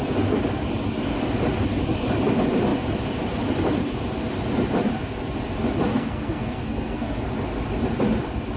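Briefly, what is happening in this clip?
Running noise of a Teito Rapid Transit Authority (Tokyo Metro) 8000 series train heard from inside the car: a steady, loud rumble of wheels on rails with a clickety-clack over the track.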